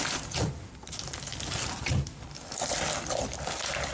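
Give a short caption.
Hands squeezing and pressing foam-bead slime (floam), the beads crackling and crunching in repeated presses, with sharp little pops from the slime.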